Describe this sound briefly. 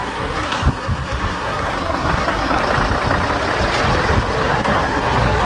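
Vintage half-cab coach's diesel engine driving slowly past across grass, its engine note rising and falling with the revs.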